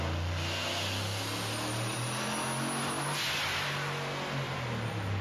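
Boosted SN95 Mustang 4.6 four-valve V8 running hard under load on a chassis dyno, revving, with a thin high whine partway through.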